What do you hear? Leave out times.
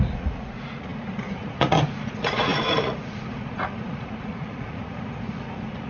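Knife and wooden cutting board handled on a kitchen counter: a dull thump, a couple of sharp knocks and a short scrape of wood over the counter, over a steady low hum.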